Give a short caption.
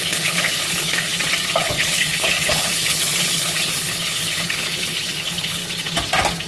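Chicken pieces sizzling as they fry in olive oil in a pot.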